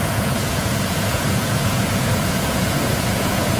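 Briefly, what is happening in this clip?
High-pressure water jet hissing as it sprays onto a motorcycle, driven by a homemade washer pump made from an old refrigerator compressor, with a low steady hum underneath.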